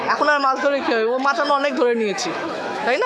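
Speech: a woman talking into press microphones, with other voices chattering around her.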